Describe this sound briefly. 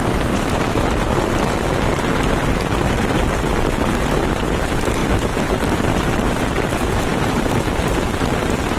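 Heavy rain falling on an open umbrella held overhead and splashing onto flooded paving.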